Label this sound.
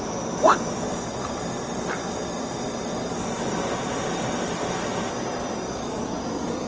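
gas torch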